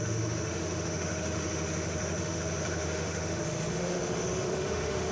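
A small boat's engine running steadily as the boat moves through the water, its pitch rising slightly about halfway through.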